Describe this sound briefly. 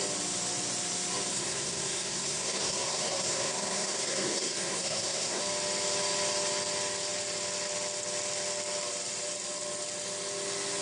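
Robotic milling spindle cutting a stone sculpture under a water-coolant spray: a steady, loud, high-pitched cutting hiss, with a hum of several steady tones underneath that fades and comes back a few times as the tool moves over the work.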